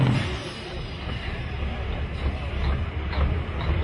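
Semi-truck diesel engines running under load as loaded trucks race, with a steady deep rumble under a noisy wash. A steady tone carries over from just before and stops about half a second in.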